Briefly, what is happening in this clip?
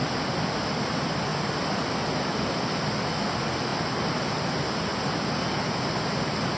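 Steady rush of stream water flowing, an even unbroken wash.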